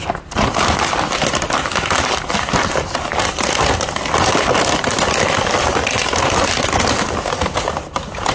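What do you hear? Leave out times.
Steady splashing of a fountain's many water jets falling into its pool.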